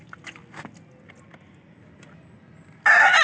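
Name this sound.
rooster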